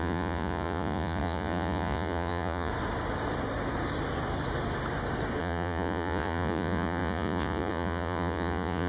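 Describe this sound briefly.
Heavy vehicle engine running steadily, with a few short knocks.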